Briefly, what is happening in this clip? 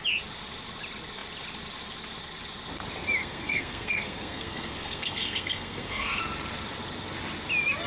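Forest birds chirping and calling in short scattered notes over a steady background hiss.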